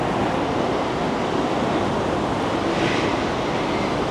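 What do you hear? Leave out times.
Steady rushing noise of wind on the microphone from riding a bicycle, mixed with the hum of road traffic.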